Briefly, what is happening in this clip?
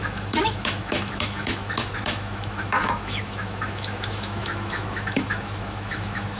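A scoop tapping and scraping inside a metal tin of powdered formula milk as powder is scooped out for a baby bottle.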